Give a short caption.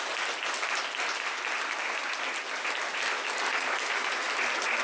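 An audience of schoolchildren applauding, many hands clapping steadily.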